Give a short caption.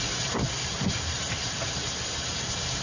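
Kitchen faucet running a steady stream of water onto a small metal block plane part held under it, splashing into the sink as it is rinsed.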